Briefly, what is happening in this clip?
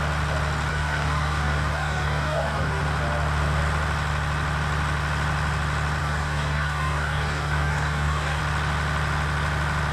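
Diesel engines of a Thai express passenger train idling with a steady low drone.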